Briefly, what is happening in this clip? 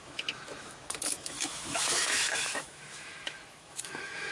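Hand tools clicking and clinking on metal fittings as the battery cable nuts are tightened.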